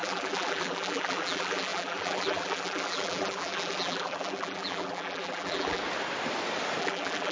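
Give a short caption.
A river rushing in a steady, fairly loud wash of water noise. A bird's short high chirps come through now and then.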